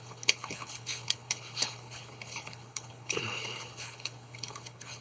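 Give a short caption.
Irregular small clicks, taps and light scrapes of a hobby knife working along the edge of a plastic model hull, with the plastic parts handled on a cutting mat.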